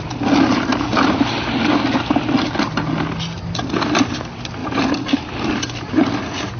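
Hard plastic wheels of a child's ride-on push car rolling and rattling over a concrete driveway, an uneven rumble with scattered clicks and knocks.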